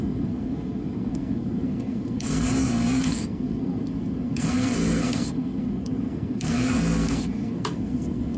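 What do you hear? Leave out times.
Steady electric hum of bench repair equipment, broken by bursts of rushing air.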